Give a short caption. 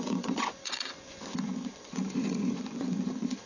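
Hand assembly of a 3D-printed cart: plastic wheels, gears and brackets and aluminium extrusion clicking, tapping and clattering as parts are handled and fitted.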